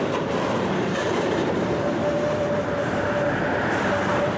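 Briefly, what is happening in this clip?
Double-stack intermodal container cars of a long freight train rolling past close by: a steady noise of steel wheels on rail with repeated clicks over the rail joints.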